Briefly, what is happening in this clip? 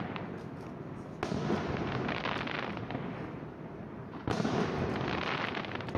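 Aerial fireworks display: many shells bursting in quick succession, sharp bangs over a continuous crackle and hiss of falling stars.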